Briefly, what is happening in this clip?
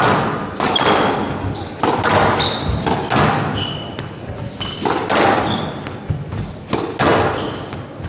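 Squash ball struck back and forth in a rally.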